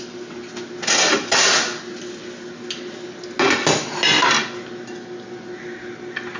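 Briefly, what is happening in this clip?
Kitchen dishes and utensils being handled.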